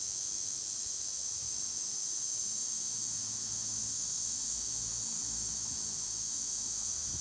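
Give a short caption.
Cicadas singing: a noisy, steady, high-pitched buzz that never lets up.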